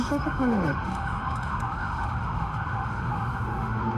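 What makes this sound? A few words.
siren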